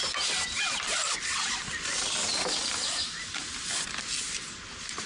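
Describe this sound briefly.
Carbon fishing pole rubbing and squeaking as it is slid and handled across the angler's lap.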